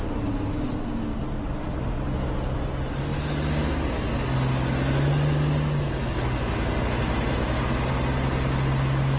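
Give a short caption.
Semi-truck's diesel engine running under load while pulling a loaded trailer, its pitch stepping up and down several times through gear changes. A faint high whine rises and falls over it.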